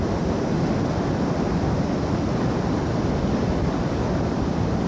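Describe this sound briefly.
Steady rushing of a large river's main current flowing past, an even noise with no pauses.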